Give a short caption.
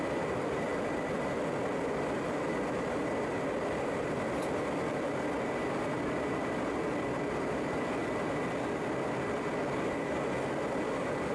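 Steady cabin noise of an Airbus A320 in flight, heard at a window seat beside the wing: an even rush of airflow and jet-engine noise with a thin steady whine above it.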